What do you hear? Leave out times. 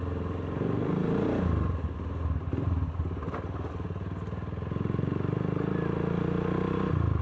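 Motorstar Xplorer 200R's single-cylinder engine pulling the motorcycle along at low speed, its note rising and easing as the throttle is worked.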